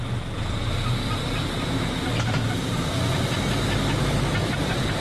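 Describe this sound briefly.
Tractor and tractor-towed air-blast tower sprayer running, its big fans blowing foliar-feed mist.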